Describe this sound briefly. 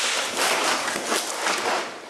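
Old aircraft covering fabric being peeled and torn off a wooden biplane wing, where it was glued on with Poly-Fiber adhesive, in repeated irregular rips and crackles.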